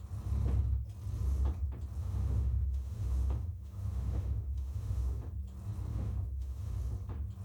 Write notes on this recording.
Prépotin (Parc Naturel Régional du Perche), église - L'Angélus